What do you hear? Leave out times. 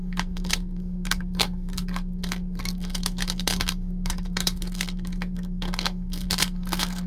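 Plastic lip gloss tubes clicking and clattering against each other and the wooden tray as they are picked up and set down, in irregular clicks throughout. A steady low hum runs underneath.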